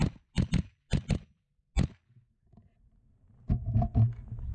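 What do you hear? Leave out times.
SIG MPX pistol-caliber carbine firing a USPSA stage.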